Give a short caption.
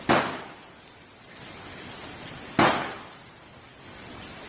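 Hurricane rain and wind.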